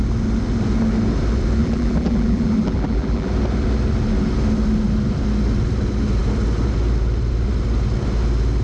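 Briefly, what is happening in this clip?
Motorcycle riding at speed: the engine runs steadily with its pitch wavering slightly, under heavy wind rush and tyre noise on a camera mounted low by the front fork.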